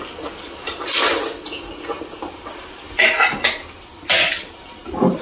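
Cutlery clinking and scraping against plates during a meal: a handful of short, quiet clicks and scrapes a second or so apart.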